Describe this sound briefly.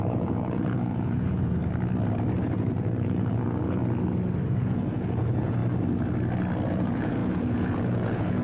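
Formation of military helicopters (Bell UH-1J utility helicopters with AH-1S Cobra and OH-6 helicopters) flying over: a steady, dense rotor and turbine drone with several low hums layered together. Strong wind buffets the microphone.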